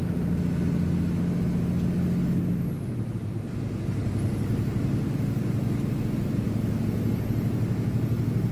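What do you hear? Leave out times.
Semi truck's engine droning steadily, with road noise, heard from inside the cab while cruising on the highway.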